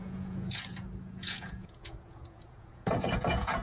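Steel brake rotor being worked off the rear wheel hub of a Mercedes Sprinter: a couple of light metallic clicks, then about a second of rapid, loud metal clanking and scraping near the end as the rotor comes loose. A steady low hum runs underneath for the first half.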